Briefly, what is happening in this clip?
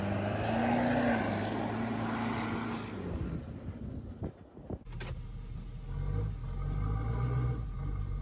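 Lifted diesel pickup trucks' engines revving and running, with rising pitch sweeps.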